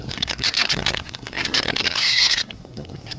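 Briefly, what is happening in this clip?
Wind rushing over a helmet-mounted camera's microphone while skis hiss through powder snow, the noise swelling and fading several times with crackly buffeting.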